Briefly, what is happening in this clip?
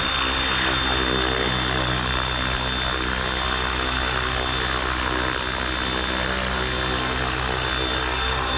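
Blade Fusion 550 electric RC helicopter running in flight and hovering low: the rotor blades hum and the motor whines high at a steady pitch.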